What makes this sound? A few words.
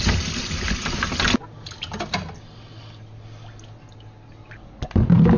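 water tap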